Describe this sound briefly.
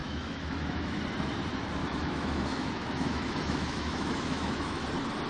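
A Berlin U-Bahn train pulling out of an underground station: steady rumble and rolling noise that fades away as the train goes into the tunnel.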